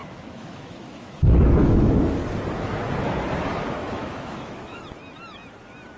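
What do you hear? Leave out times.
Surf washing steadily on a shore with scattered short high chirps.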